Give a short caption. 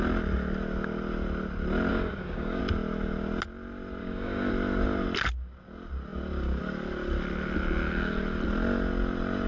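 Dirt bike engine running under changing throttle on a rough single-track trail, revs rising and falling.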